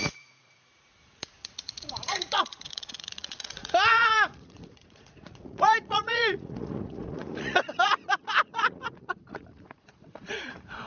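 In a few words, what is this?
compressed air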